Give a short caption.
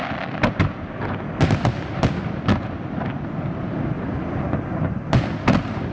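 Aerial fireworks display: a rapid, continuous barrage of shell bursts and bangs over a steady rumbling bed.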